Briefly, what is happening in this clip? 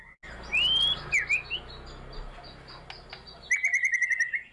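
White-rumped shama (murai batu) singing in bouts of fast, varied whistled phrases, with runs of quickly repeated notes, broken by short pauses.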